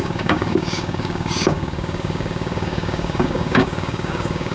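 Scattered light metallic clicks and taps as a bolt and a new blade spindle are handled against a steel mower deck, over a steady low machine hum.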